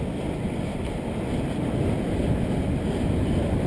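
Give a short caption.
Wind rushing over the microphone of a bike-mounted camera as a road bike rolls along, with tyre noise on the pavement: a steady low rushing sound.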